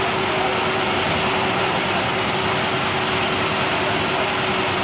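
Engine of a site concrete mixer running steadily, with a constant hum over a dense, even mechanical noise.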